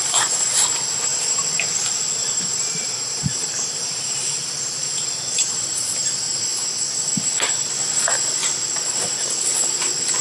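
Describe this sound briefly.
Steady chorus of insects, a continuous high-pitched buzz and whine.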